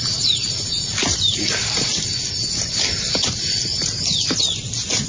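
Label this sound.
footsteps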